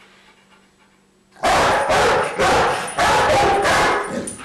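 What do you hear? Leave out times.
Rottweiler barking in loud, short bursts.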